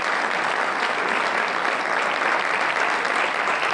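Theatre audience applauding steadily, a dense continuous clapping.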